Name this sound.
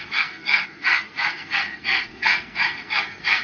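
model steam locomotive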